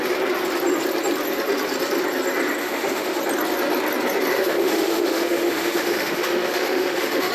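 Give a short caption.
G-scale model trains running on the track: the locomotives' electric motors, gears and wheels give a steady mechanical running noise.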